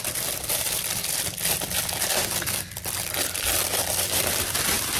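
Crinkly packaging being handled and torn: continuous crackling and rustling with one sharper crack a little past halfway.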